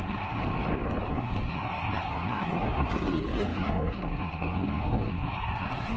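Steady wind rush buffeting a GoPro action camera's microphone on a road bike riding fast, at about 55 km/h, over smooth tarmac.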